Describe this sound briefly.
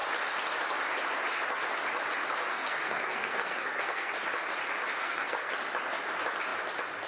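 Audience applauding.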